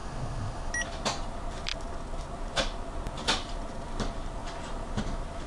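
Wind-driven snow and ice striking a passenger-car window in a blizzard: irregular sharp ticks on the glass, about one a second, over the car's steady low hum.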